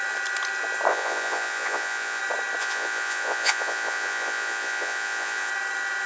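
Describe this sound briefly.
A few light clicks and taps of a small circuit board and its thin wires being handled, over a steady high-pitched electrical whine.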